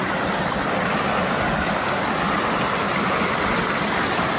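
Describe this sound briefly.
Rushing stream, a steady loud rush of flowing water.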